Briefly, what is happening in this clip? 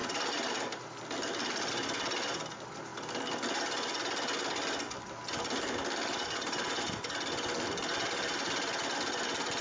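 Wood lathe spinning a square, curly-grained blank while a turning gouge roughs it to round.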